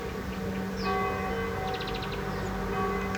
Soundscapes > Other
AMB-Morning,Birds,ChurchBell-2025-08-02 07.31.28
Morning ambience with Church bell recorded in Ruille Sur Loir, France. Recorded on iPhone 14 pro internal microphone.